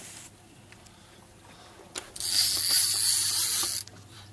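Drag of a Penn 30 lb big-game fishing reel running out for about a second and a half midway through, a loud high-pitched buzz that stops suddenly: a hooked bluefin tuna is taking line.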